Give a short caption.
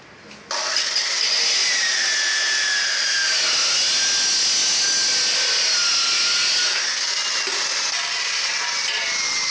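A few clanks and knocks of metal bar being handled.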